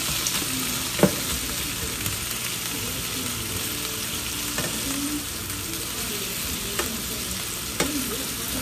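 Sliced zucchini and onions sizzling in butter in a small nonstick frying pan, stirred with a plastic slotted spatula. A sharp knock of the spatula against the pan comes about one and a half seconds in, and a lighter one near the end.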